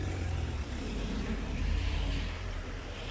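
Low rumble of road traffic, swelling about a second in and easing near the end, as of a vehicle passing close by.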